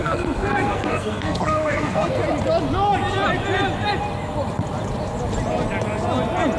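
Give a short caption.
Players' voices calling across an outdoor football pitch, overlapping and distant.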